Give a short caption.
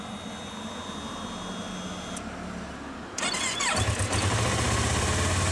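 Yamaha YZF-R25's 250 cc parallel-twin engine on its stock exhaust.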